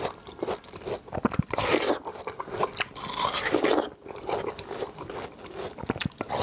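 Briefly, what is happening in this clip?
Close-miked eating of yellow-rinded half-moon (bandal) watermelon.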